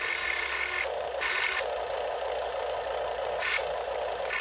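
Electric linear actuators of a Huina 1580 RC excavator whirring as the stick and bucket move. The motor noise starts, stops and changes pitch several times as different actuators run.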